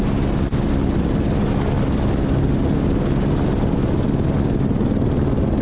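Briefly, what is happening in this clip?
Eurocopter AS350 B3e Esquilo helicopter running steadily in flight: a dense, even drone of rotor and turbine made of several low steady tones over a broad rush.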